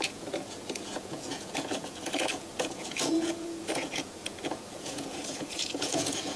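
Scattered small clicks and light rattles of plastic and metal parts as the loading mechanism of a Sony MDS-JE520 MiniDisc deck is handled and worked by hand, with the loudest click about three seconds in.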